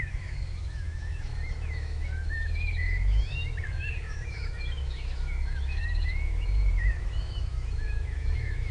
Barlovento, Spanien - Birds, Insects and a Quad
Birds, Insects and a Quad
A vibrant nature environment with lots of birds and insects is used as a playground for some individual fun.